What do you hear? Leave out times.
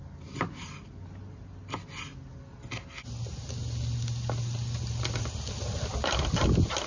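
Kitchen knife slicing a tomato on a wooden cutting board.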